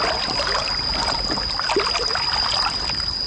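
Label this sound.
stream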